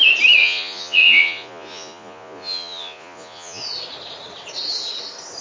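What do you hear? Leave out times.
Male summer tanager singing.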